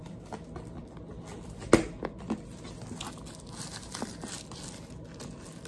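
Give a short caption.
Clear plastic shrink-wrap being torn and peeled off a boxed album set, crinkling with a few sharp crackles.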